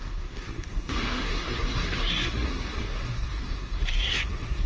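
Smartphone camera shutter sound going off three times, about two seconds apart, over steady wind and surf noise.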